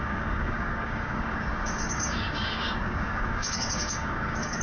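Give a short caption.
Recording of a black-capped chickadee giving its chick-a-dee-dee-dee alarm call.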